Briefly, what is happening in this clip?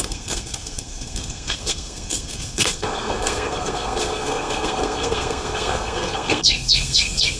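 A bird calling.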